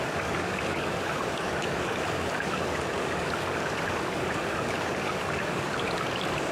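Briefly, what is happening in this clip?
Steady sound of running water, like a stream, with small droplet-like ticks scattered through it.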